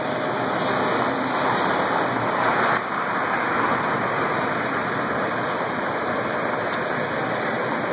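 Steady city street noise of passing car traffic, a continuous even rush with no distinct events; it dips briefly about two and a half seconds in.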